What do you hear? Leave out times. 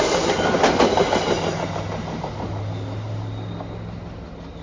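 Diesel-hauled MBTA commuter rail train with bilevel coaches approaching.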